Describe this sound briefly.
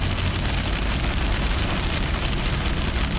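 Heavy storm rain pelting a car's windshield and roof, heard from inside the moving car, with a steady low road rumble underneath.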